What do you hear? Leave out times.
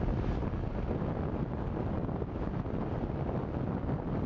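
Wind rushing over the microphone, with a Yamaha XT600's single-cylinder four-stroke engine running underneath as the motorcycle cruises at a steady speed.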